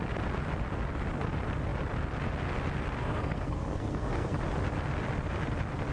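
Wind buffeting the microphone: a steady rumbling hiss that begins abruptly as the audio cuts in.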